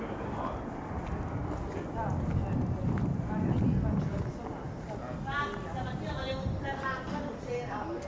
Carpiano (MI), Italy - Saturday morning on main street
lazy autumn morning in the small village. People walking, Old men "i vècc" speaking dialect in front of the bar